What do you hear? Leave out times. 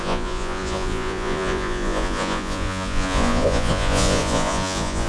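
Car driving slowly on a gravel track: tyres crunching and popping over loose stones, with a steady low engine hum.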